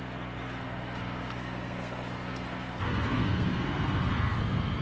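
A steady engine hum under a noisy hiss. About three seconds in it gives way to a louder, dense rumble of a wildfire burning through trees, with wind.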